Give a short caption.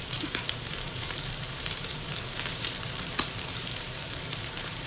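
Slices of meat sizzling on a tabletop grill plate.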